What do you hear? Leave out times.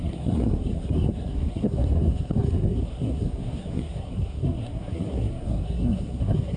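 Wind buffeting a GoPro's microphone on a fixed-gear bicycle at race speed: a loud, irregular low rumble.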